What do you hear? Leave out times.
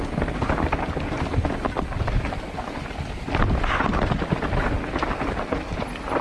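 Mountain bike riding down a rocky, rooty dirt trail, heard through a GoPro: tyres rolling and bumping over rock and roots, with many short knocks and wind rumbling on the microphone.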